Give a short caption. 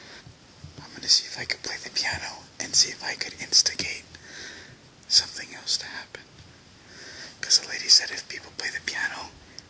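A person whispering in short phrases with brief pauses between them, a voiceless, hissy voice with no spoken pitch.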